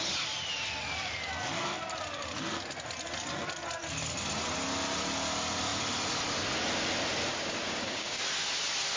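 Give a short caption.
Drag race car engines at the starting line, revving up and down after a burnout.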